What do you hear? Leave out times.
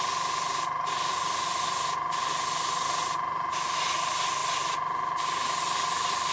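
Airbrush hissing as it sprays paint in short passes.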